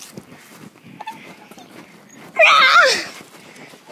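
A single short, loud cry about two and a half seconds in, its pitch wavering and then falling away.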